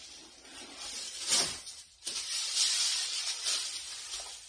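Packing paper rustling and crinkling as a white flat-pack furniture panel is pulled out of its cardboard box. There is a sharp rustle about one and a half seconds in and a longer, denser stretch of it from just past two seconds.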